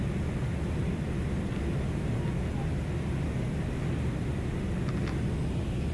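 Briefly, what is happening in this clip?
Steady low rumble of an airliner's jet engines and rushing air, heard inside the passenger cabin as the plane climbs out after takeoff.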